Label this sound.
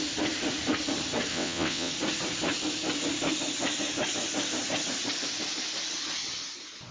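steam locomotive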